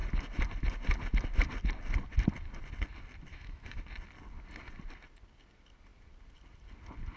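A dog running across grass, heard from a camera strapped to its back: quick, uneven thuds of its strides and jolts of the rig, with wind on the microphone. It goes quieter for a couple of seconds about five seconds in, then picks up again near the end.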